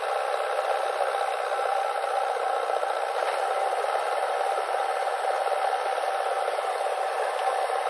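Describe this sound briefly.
JCB 3DX backhoe loader's diesel engine running steadily at working revs while it digs and loads soil, heard as a thin, hissy steady noise with a few faint clatters.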